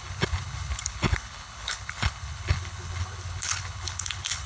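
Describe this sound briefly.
Ripe pineapple being pulled apart by hand, fruitlets snapping and tearing away from the core in sharp, scattered clicks.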